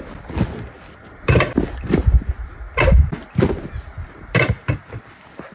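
A basketball thrown at a hoop nailed to a tree: several separate thumps and knocks a second or so apart as it strikes the hoop and the trunk and drops to the ground.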